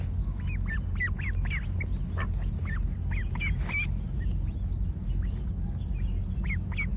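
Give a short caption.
Ducklings peeping: many short, high chirps coming in scattered clusters, over a steady low rumble.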